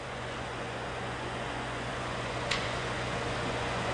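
Breddo LDT150 liquefier being cycled: its 25 hp bottom-mounted motor and impeller run with a steady hum and whir that grows gradually louder. A single sharp click comes about two-thirds of the way in.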